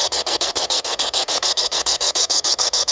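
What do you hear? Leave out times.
P-SB7 Spirit Box radio sweeping through stations.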